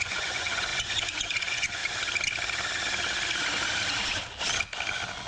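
DeWalt 20V MAX cordless drill running a step bit through the thin aluminum wall of an intake tube, enlarging the hole one size, with a steady cutting whine. The drilling breaks off briefly about four and a half seconds in, then starts again.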